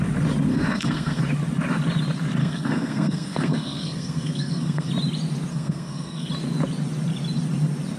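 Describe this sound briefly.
Small birds chirping in many short calls over a steady low rumble of outdoor ambience.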